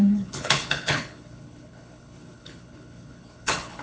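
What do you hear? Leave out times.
Metal chopsticks clinking against ceramic side-dish plates and a stainless steel bowl while eating.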